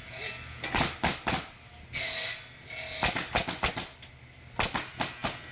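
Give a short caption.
Pneumatic coil nail guns firing nails into wooden pallet boards, each shot a sharp crack with a short hiss of air.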